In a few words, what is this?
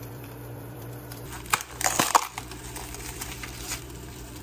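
food container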